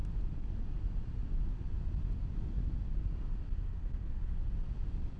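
Loud, steady low rumble of wind and riding noise on a motorcycle at about 70 km/h, picked up by a lavalier microphone with the helmet visor closed.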